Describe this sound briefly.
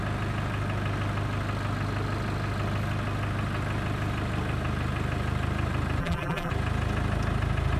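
Vehicle engine idling steadily, a low, even hum.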